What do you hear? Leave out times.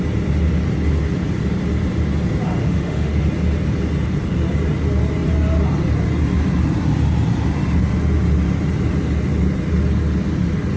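Steady low rumble throughout, with a faint thin high tone above it.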